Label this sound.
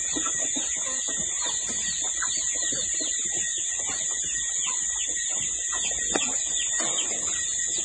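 chicks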